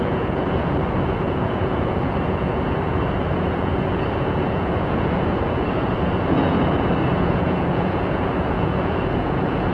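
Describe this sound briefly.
Steady mechanical din of bottle-making machinery, an even rushing noise with a faint high whine and a low hum running through it.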